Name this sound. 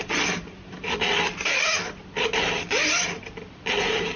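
scraping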